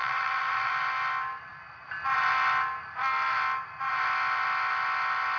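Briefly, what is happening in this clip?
Horn of a sound-equipped model Norfolk Southern diesel locomotive, blown over a low rumble.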